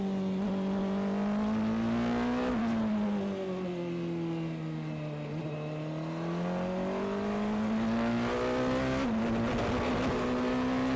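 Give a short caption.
Formula Two car's turbocharged four-cylinder engine at full throttle, heard on board, with quick gear changes as small steps in pitch.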